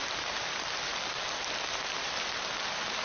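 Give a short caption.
Steady rain falling, with scattered sharp hits of individual drops.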